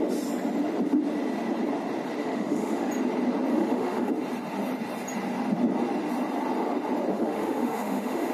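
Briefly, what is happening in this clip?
Passenger train running along the track, heard on board at the rear: a steady noise of wheels on rail, with faint clicks now and then.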